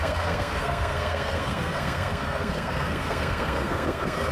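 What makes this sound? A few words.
bulldozer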